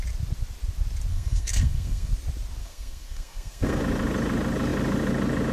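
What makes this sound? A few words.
vehicle engine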